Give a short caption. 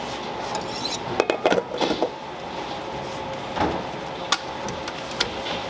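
Clinks and knocks of a stainless steel mixing bowl and wire whisk being handled.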